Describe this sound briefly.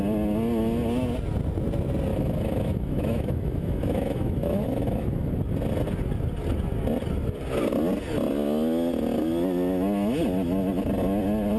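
1987 Honda CR125's two-stroke single-cylinder engine revving hard, its pitch climbing and dropping again and again with throttle and gear changes. Heard from a helmet camera, with wind rush.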